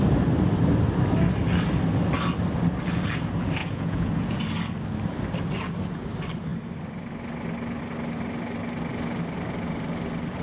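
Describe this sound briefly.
Düwag tram standing at a stop, its equipment giving a steady low hum with a few held tones, over street noise.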